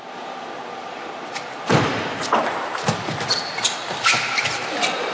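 Table tennis rally: the plastic ball clicks sharply off the rackets and table, a run of about six hits half a second to a second apart, starting about one and a half seconds in. The hits echo in a large, nearly empty hall.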